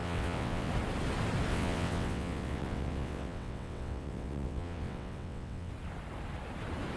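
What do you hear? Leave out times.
Ocean surf washing up on a sandy beach.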